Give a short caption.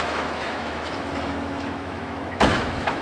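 Concrete and debris crashing from a high-rise being demolished.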